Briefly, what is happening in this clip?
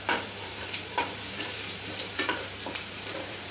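Crushed garlic and mustard seeds sizzling steadily in hot oil for a tempering (phodni), stirred with a metal slotted spoon. Scattered sharp clicks come as the spoon knocks and scrapes the pan.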